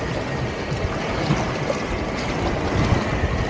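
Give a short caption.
Whitewater rushing and splashing around a kayak, with a few sharp splashes, getting louder as the boat moves from calm water into the rapids.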